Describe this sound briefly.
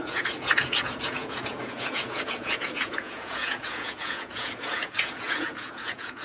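Exfoliating bath gloves scrubbing quickly side to side across the skin of the chest and neck: a faint, rasping rub of many rapid, even strokes.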